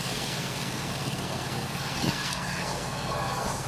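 Vehicle engine running steadily with an even low drone, and a single sharp knock about two seconds in.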